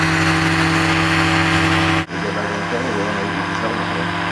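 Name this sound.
gyroplane engine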